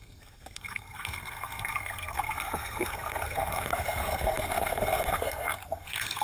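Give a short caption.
Water sloshing and lapping against a camera held at the water's surface.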